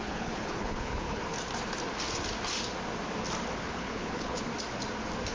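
A steady loud rushing noise, with scattered light clicks and rustles, the densest about one and a half to two and a half seconds in, as a cardboard earbuds box, paper and a plastic earbuds charging case are handled.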